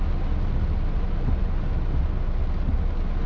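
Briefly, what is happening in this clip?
Heavy rain pouring down on a car, heard from inside the cabin as a steady, dense hiss with a low rumble underneath.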